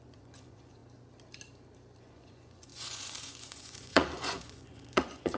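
Potato wedges in sriracha sauce start sizzling suddenly about halfway through, as the frying pan goes back onto the hot burner. A utensil then knocks and scrapes against the pan a few times while the potatoes are stirred, the first knock the loudest.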